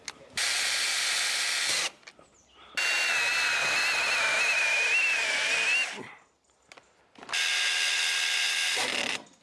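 Battery-powered mini chainsaws forced one after another into a log under heavy load to test their torque, each a short burst of high-pitched motor whine with the chain tearing through wood. One saw winds down with a falling whine at the start, then three separate cuts follow. The middle cut is the longest, its pitch wavering as the chain bogs under the push.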